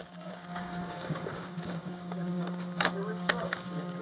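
Two sharp cracks about half a second apart, around three seconds in, typical of airsoft gun shots, over faint distant voices and a steady low hum.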